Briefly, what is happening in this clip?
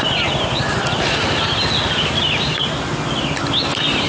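Outdoor ambience with many small birds chirping in scattered short calls.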